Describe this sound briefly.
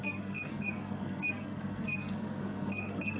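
Touchscreen of an Nd:YAG laser machine beeping as its arrow keys are pressed to step the energy and frequency settings: about eight short, high, identical beeps at uneven intervals, over a steady low hum.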